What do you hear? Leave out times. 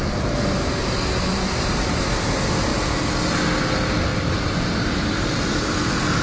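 Kawasaki Z650's parallel-twin engine running under way.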